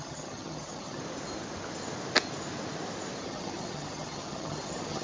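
Rainforest ambience: a steady hiss of the forest with a high, thin chirping call repeated about twice a second that fades out about halfway through, and one sharp click about two seconds in.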